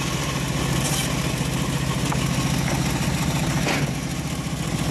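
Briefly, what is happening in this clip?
Homemade bandsaw mill running steadily with its blade ripping a teak board lengthwise.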